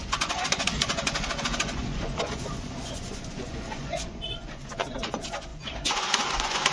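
Sandpaper rubbed by hand over a plastic scooter body panel: bursts of rough scraping strokes, heaviest about half a second in and again near the end, with a steady low rumble underneath.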